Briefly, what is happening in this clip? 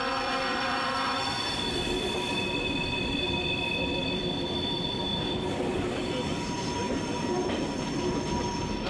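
A Czech class 749/751 diesel-hauled passenger train running along a branch line, its wheels squealing in thin, steady high tones over the rumble of the coaches.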